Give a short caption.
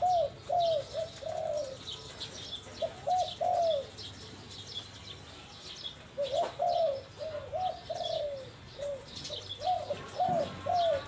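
Caged spotted dove cooing over and over in short phrases of two to four notes, with other birds chirping high in the background.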